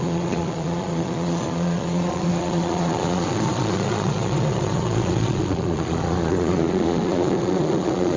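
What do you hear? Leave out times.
Truck engine running loudly and steadily.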